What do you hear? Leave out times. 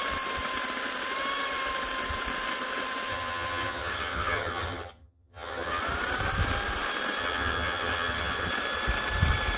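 Bosch electric drill running a hand coffee grinder through a drill adapter, grinding coffee beans.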